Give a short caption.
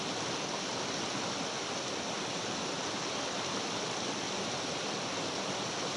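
Mountain stream running over rocks in shallow rapids: a steady, unbroken rush of water.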